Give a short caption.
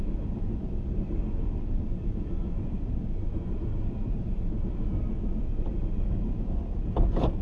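A BNSF freight train of open-top coal cars rolling steadily through a grade crossing: a continuous low rumble of steel wheels on the rails, heard from inside a car.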